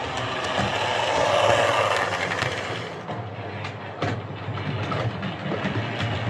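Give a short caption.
Hornby OO gauge Class 142 Pacer model railbus running around a model railway layout.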